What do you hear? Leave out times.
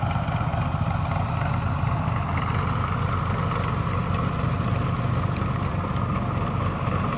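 Tractor's diesel engine running steadily as it pulls a wheel rake through loose paddy straw.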